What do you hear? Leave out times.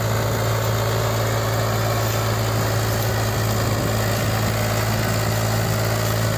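HMT 3522 tractor's diesel engine running steadily under heavy load, hauling a fully loaded sugarcane trailer: a constant low engine drone.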